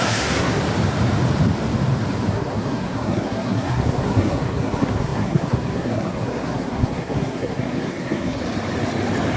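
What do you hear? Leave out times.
Sea surf washing around the concrete pilings of a pier.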